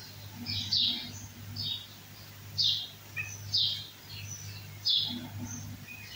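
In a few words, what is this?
bulbul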